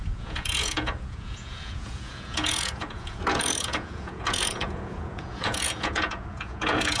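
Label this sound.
ratchet wrench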